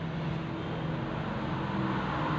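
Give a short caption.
Steady background noise with a low mechanical hum.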